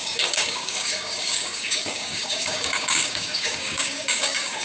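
Scattered light clicks and taps of hilsa fish pieces and fingers against steel bowls as the pieces are lifted out and laid into mustard paste, a few sharp ticks at uneven intervals.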